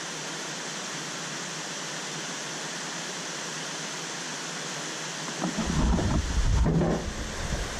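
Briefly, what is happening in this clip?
Steady, even outdoor hiss.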